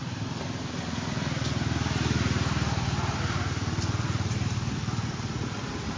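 A motor vehicle engine passing by: a low rumble that swells to its loudest about two seconds in and then slowly fades.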